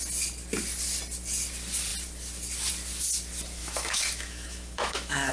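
Rolling pin working over floured pie dough: soft, irregular rubbing and brushing sounds.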